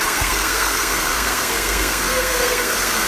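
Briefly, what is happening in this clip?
Handheld hair dryer blowing steadily, a continuous even rush of air with no break.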